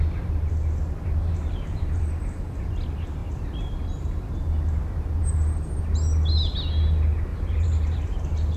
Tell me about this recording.
Early morning, few birds passing by.